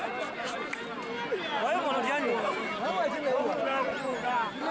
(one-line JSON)
{"title": "Football pitch, Sinazongwe, Zambia - At the Saturday match....", "date": "2018-07-14 16:20:00", "description": "... the match in full swing...", "latitude": "-17.25", "longitude": "27.45", "altitude": "497", "timezone": "Africa/Lusaka"}